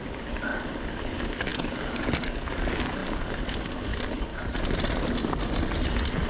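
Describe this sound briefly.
Trek Fuel EX 7 mountain bike riding over a rough, rocky trail, heard from a camera mounted on the rider: a steady low wind rumble over the microphone, with the tyres on rock and dirt and rapid clattering and rattling from the bike.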